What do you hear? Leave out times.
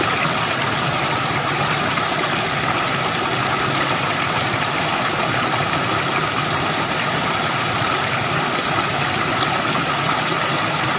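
Small rocky stream pouring steadily over a low cascade of stones, a continuous splash and trickle that starts after a brief moment of dead silence.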